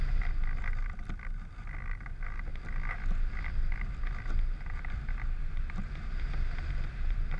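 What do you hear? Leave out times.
Wind rushing over the onboard microphone of a camera-carrying RC aircraft, with its electric motor and propeller buzzing.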